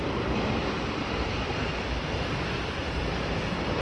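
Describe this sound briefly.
A train running past on the nearby railway line.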